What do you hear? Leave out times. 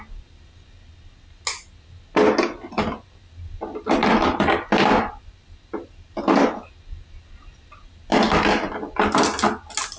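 Handling noise from unpacking plastic game miniatures: bursts of clicks, clatters and rustles of the figures and their packaging.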